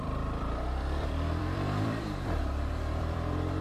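Motorcycle engine running under way, its pitch sinking, then climbing about halfway through as the throttle opens, and dropping sharply just before the end.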